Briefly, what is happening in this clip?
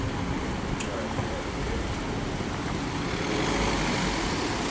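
Road traffic.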